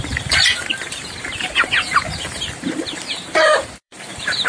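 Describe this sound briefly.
Flock of Apatani chickens pecking feed off a concrete yard: a steady patter of quick beak taps, with occasional clucks and short calls.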